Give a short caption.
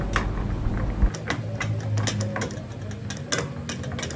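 Metal spoon stirring melting chocolate in a small stainless steel pot, clicking and scraping against the pot's sides in quick, irregular light taps.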